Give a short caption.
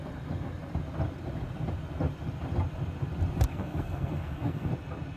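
Miele W2241 front-loading washing machine in its wash phase.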